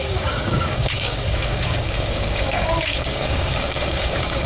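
Chicken pieces with garlic, ginger and onion sautéing in an aluminium pot: a steady low sizzle, with two sharp clicks about a second in and about three seconds in as ingredients are handled in the pot.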